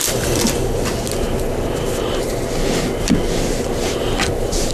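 Plastic wrapper of a baseball card pack crinkling as it comes off, cut short right at the start. Then faint handling of the trading cards: a few soft clicks and slides as cards are thumbed through the stack.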